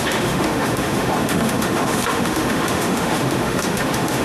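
Room tone of a small hall during a pause: a steady hiss with a few faint ticks and one sharper click about two seconds in.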